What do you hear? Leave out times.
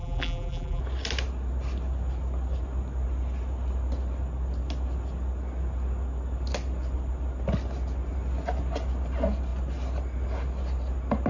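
Hands handling plastic toy kitchen pieces and paper card: scattered light clicks and taps.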